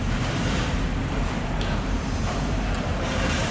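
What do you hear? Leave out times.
Steady, loud rushing background noise with a deep low rumble, broken by a few faint knocks.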